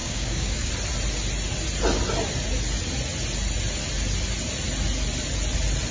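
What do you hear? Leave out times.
Flatbed inkjet printing and cutting machine running: a steady airy hiss over a low hum.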